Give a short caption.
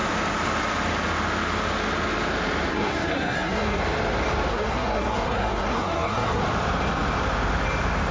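Union Pacific SD70ACE diesel locomotive passing at close range.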